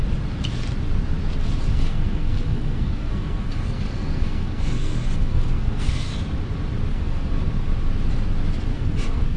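A steady low rumble, with a few short, faint scratches of a felt-tip marker drawing on paper.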